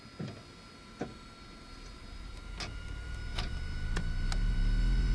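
Airbus A320's twin turbofan engines spooling up to takeoff thrust: a steady whine creeping up in pitch over a low rumble that grows steadily louder, with a few sharp clicks and rattles, cutting off suddenly at the end.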